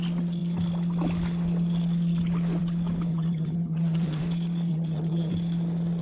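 A steady low hum, with light water sounds and a few small splashes and knocks as a hooked blue catfish thrashes at the surface beside a kayak.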